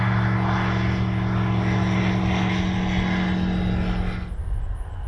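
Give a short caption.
Light single-engine propeller bush plane flying low, its engine running steadily at an even pitch with propeller noise.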